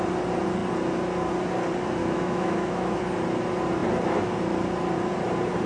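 Interior running noise of a Mugunghwa-ho passenger train moving through a station: a steady rumble with a few held hum tones under it.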